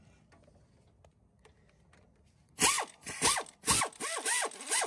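Power ratchet tightening a nut on the starter's cable terminal, run in about five short trigger bursts, each a quick whirring spin-up and spin-down. A few faint ticks come before the first burst.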